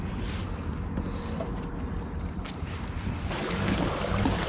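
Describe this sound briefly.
A fishing kayak's hull moving through the water.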